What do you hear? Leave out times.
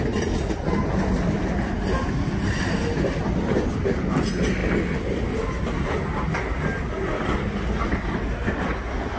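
Freight train rolling past close by: a steady low rumble with steel wheels clicking and knocking over the rails.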